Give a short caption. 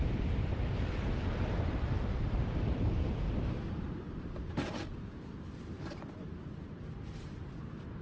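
Strong wind buffeting the microphone over beach surf, a loud steady rushing rumble.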